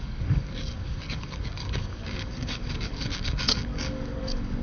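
Fillet knife sawing through the skin and along the backbone of a pompano jack: a run of short, uneven scraping strokes.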